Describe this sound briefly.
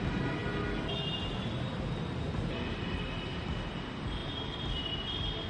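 Steady rumble of busy road traffic, with short high-pitched squeals coming and going.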